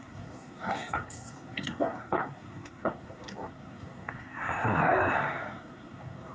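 Small metal clicks and taps from hands and a tool working a clock movement and its coil spring, then, about four and a half seconds in, a heavy breath out lasting about a second, the loudest sound, with a softer breath near the end.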